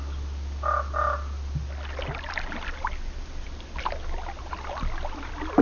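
A crow caws at the start and again about a second later, over a low steady hum. From about two seconds in come irregular splashes and knocks of a canoe paddle working the water.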